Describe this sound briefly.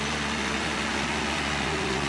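Kubota tractor's diesel engine running steadily under load as it drives a rotary tiller through flooded paddy mud, its pitch wavering slightly up and down.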